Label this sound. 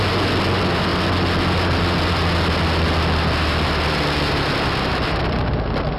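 motorcycle engine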